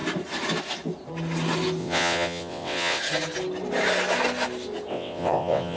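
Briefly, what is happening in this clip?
Crisp tearing and snapping of cabbage leaves being pulled off the head by hand, with chickens clucking in the background.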